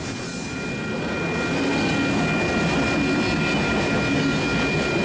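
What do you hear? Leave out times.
Intermodal freight train's double-stack and trailer cars rolling steadily past, wheels rumbling on the rails, with steady high ringing tones over the rumble.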